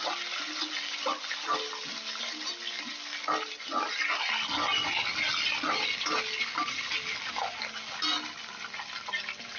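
Flat steel spatula scraping and knocking against a steel kadhai while stirring peanuts, green chillies, ginger and curry leaves frying in oil, with a light sizzle that grows about halfway through.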